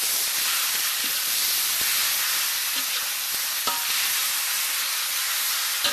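Sliced pork and pork tongue sizzling steadily in hot fat in a wok as it is stirred. A metal spatula clicks against the pan about three and a half seconds in and again near the end.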